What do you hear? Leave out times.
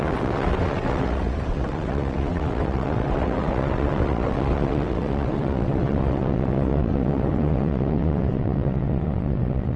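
Ariane 5 rocket's solid boosters and main engine at liftoff: a steady rushing rumble. Its hiss fades gradually as the rocket climbs away, leaving the low rumble.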